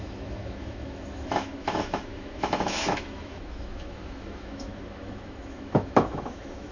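Wooden frame pieces and tools knocked and set down on a workbench: a few separate sharp knocks and clatters, with a short scraping rattle about two and a half seconds in.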